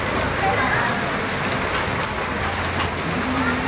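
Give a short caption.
Steady rain falling on a wet concrete street, an even hiss throughout, with faint voices now and then.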